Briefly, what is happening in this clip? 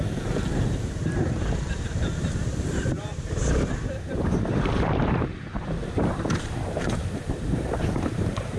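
Yamaha X-MAX 250 scooter's single-cylinder four-stroke engine running on the move, with heavy wind noise on the microphone.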